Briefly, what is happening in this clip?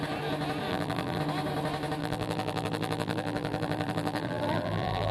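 A BMW F800GS parallel-twin engine with a cut-down open exhaust running at low speed.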